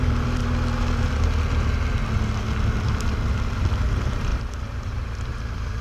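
Motorcycle engine running at low speed under steady wind and rain noise on the microphone. The sound eases off about four and a half seconds in as the bike slows.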